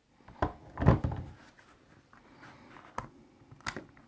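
Plastic knocks and clicks from the housing of a Makita DTW1002 cordless impact wrench being pulled apart, with a cluster of clunks about a second in and a few lighter clicks later.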